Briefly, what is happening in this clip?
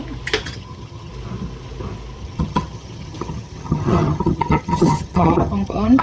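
Pot of water heating toward a boil on an electric stovetop: a steady low hum with a few sharp clicks and knocks.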